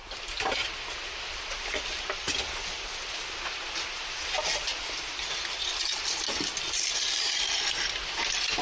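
Fire inside a kiln, heard through its spyhole: a steady rush with scattered crackles and sharp clicks as metal tongs reach in to draw out a test piece during the firing.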